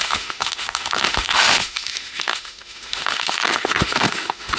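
A foil sachet of sports-drink powder crinkling and being torn open by gloved hands, as a run of short crackles with a louder rip about one and a half seconds in.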